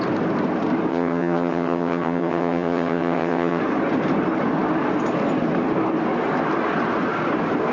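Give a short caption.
Steady running noise of a 15-inch-gauge miniature tramcar, heard from on board as it rolls along the track, with a few faint clicks.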